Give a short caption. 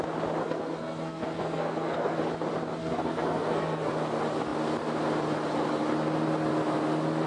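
Small boat's outboard motor running at a steady cruising speed, heard from on board, with water rushing along the hull and wind on the microphone.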